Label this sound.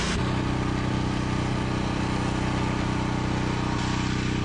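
pressure washer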